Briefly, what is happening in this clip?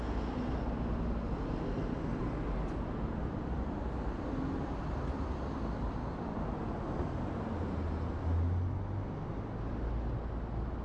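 Steady street traffic noise from passing cars, with a low wind rumble on the microphone.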